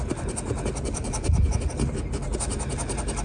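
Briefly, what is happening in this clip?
A lottery scratch-off ticket being scratched, a quick steady run of short scraping strokes as the coating is rubbed off.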